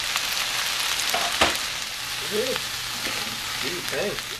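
Diced vegetables and shredded chicken sizzling in butter in a frying pan as they are stirred with a wooden spatula, with a steady hiss and one sharp knock about one and a half seconds in.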